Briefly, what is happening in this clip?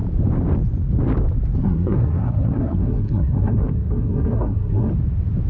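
Wind buffeting the microphone of a camera on a moving bicycle: a loud, constant low rumble with frequent irregular gusty surges.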